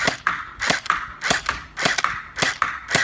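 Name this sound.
gel blaster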